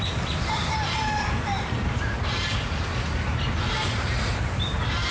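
Chickens calling in the yard, with small birds chirping in short high notes, over a steady low rumble.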